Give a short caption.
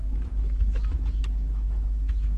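Typing on a computer keyboard.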